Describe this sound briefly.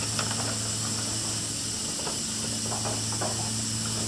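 Steady hiss and low hum of machinery running, with scattered light crinkling clicks as insulated flexible duct and plastic are handled.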